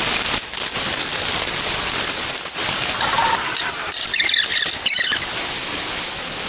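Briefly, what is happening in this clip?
A string of short workshop sounds from hands-on work on diesel engine parts.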